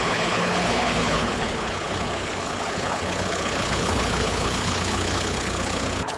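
Škoda Roomster's engine running in an underground car park: a steady low hum under a hiss. It cuts off abruptly near the end.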